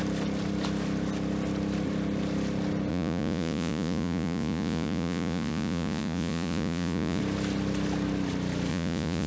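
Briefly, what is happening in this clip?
Long-tail boat engine running steadily under way.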